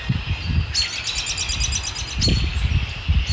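Birds calling and singing together, with a fast trill of rapidly repeated high notes starting about a second in and lasting over a second. Irregular low rumbles sit underneath.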